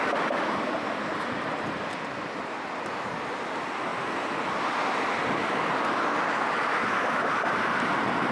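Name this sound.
traffic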